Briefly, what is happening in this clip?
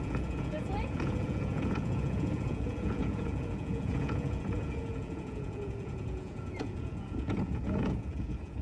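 Wind buffeting the microphone and rolling noise from riding in an open golf cart, with a faint whine that rises and falls as the cart speeds up and slows.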